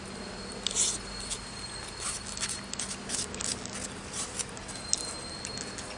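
Chopsticks and a plastic spoon clicking and scraping against a plastic takeaway food container while picking at food, scattered small ticks over a steady outdoor background hum.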